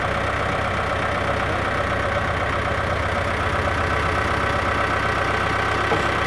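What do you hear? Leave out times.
Farm tractor's diesel engine idling steadily, with a few sharp knocks.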